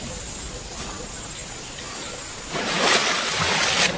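Forest elephants in a clearing: a low rumbling undertone, with a loud rushing, breathy noise lasting just over a second about three seconds in.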